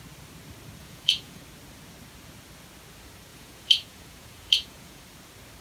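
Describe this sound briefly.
Geiger counter module (RadiationD-v1.1) clicking through its on-board buzzer: five sharp, high clicks at irregular intervals. Each click is a particle detected by its J305 Geiger-Müller tube.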